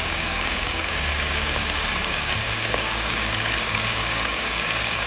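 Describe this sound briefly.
Thin beef steak sizzling steadily in hot oil in a nonstick frying pan, with a few faint pops of spatter.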